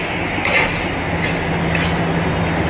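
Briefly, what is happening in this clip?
Portable gas stove burner running under a pan of simmering stew.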